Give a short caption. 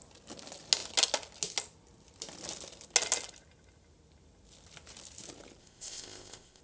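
Purple plastic padded mailer bag crinkling as it is handled and turned, in several short rustles with quiet gaps between.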